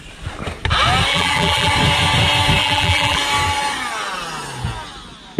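Small cordless handheld vacuum cleaner switched on about half a second in: its motor whine rises to speed, runs steadily, then winds down in pitch as it is switched off. A single knock near the end.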